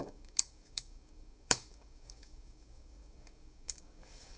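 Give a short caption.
Plastic Lego pieces being handled and clicked together.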